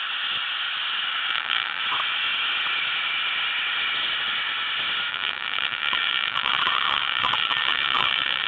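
ATV engine running as the quad rides along a wooded trail, a loud steady hissing drone, with a scatter of clicks and rattles from about six seconds in. The sound cuts out abruptly at the very end.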